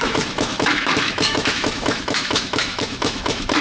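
Paintball marker firing in rapid succession, about six shots a second.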